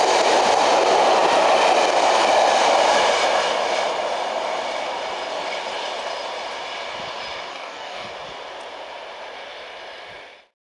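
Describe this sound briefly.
A rake of Pullman coaches passing at speed, wheels running and clattering on the rails.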